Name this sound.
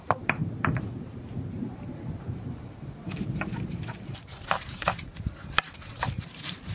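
grinding stone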